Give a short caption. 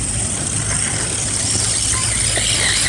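Small electric radio-controlled toy car running.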